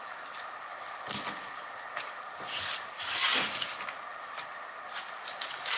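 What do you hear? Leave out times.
Soft handling noises of sliced onion being spread by hand over vegetables in a foil-lined baking pan.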